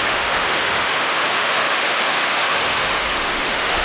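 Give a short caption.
Small mountain waterfall spilling in thin streams down a steep rock face: a steady, even rush of falling water.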